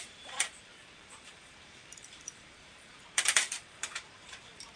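Steel combination spanners and hex nuts clinking as they are handled and set down on a work surface: two sharp clinks at the start, then a quick cluster of clinks about three and a half seconds in.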